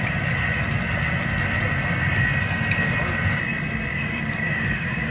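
A motor or fan running steadily, giving a constant low rumble with an even hum above it.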